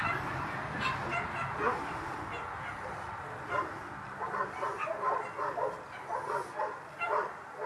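A dog whining and yipping in short, irregular calls, coming thicker in the second half.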